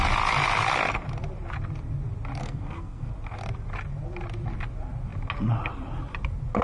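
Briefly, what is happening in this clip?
Cordless electric ratchet with a spark plug socket running spark plugs down into the cylinder head.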